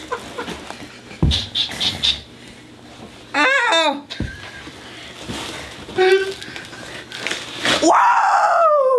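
A person struggling free of a duct-taped office chair on a carpeted floor: scuffling with sharp knocks of the chair about one and four seconds in. Wordless vocal sounds come over it: a short wavering cry about three seconds in and a long falling yell near the end.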